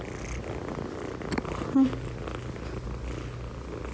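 Kitten purring close to the microphone, a steady low rumble, with one brief pitched squeak about halfway through.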